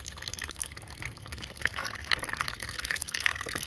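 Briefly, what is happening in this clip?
Ducks dabbling and feeding in a tub of water with chopped greens: a rapid, irregular wet clicking, slurping and dripping as their bills sieve the water.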